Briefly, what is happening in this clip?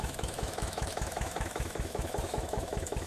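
An engine running steadily with an even, rapid thumping beat.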